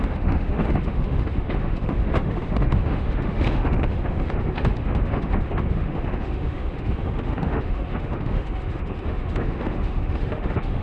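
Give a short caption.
Wind rumbling on the microphone of a bicycle-mounted camera while riding at road speed, a dense low noise that never lets up, with scattered small clicks.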